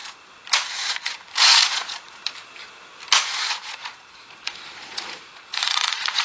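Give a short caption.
Lego Technic gun mechanism driven by XL motors: motors whirring through a plastic gear train with rapid clicking, and sharp snaps of the firing mechanism.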